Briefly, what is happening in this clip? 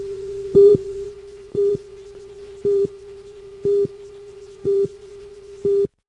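Countdown-leader beeps.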